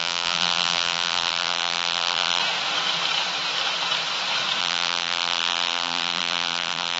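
Dapol N gauge HST model train running past on its track: a faint, steady running noise of its motor and wheels on the rails.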